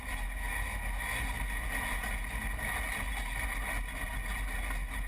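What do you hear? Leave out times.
Side-by-side UTV engine running steadily under load at speed on a dirt trail, with a strong low wind rumble on the hood-mounted camera's microphone.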